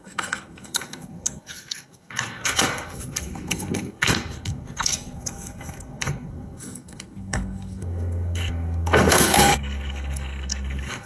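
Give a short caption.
Small plastic parts clicking, snapping and rattling as a scale RC winch and its bumper mount are handled and fitted.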